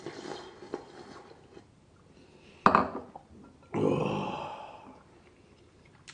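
Slurping miso soup from a bowl, then the ceramic bowl knocked down onto the table about two and a half seconds in, followed by a long breathy exhale and a light click of chopsticks near the end.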